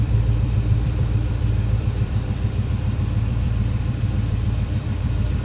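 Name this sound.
truck engine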